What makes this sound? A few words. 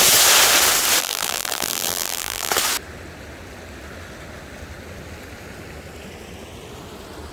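footsteps in leaves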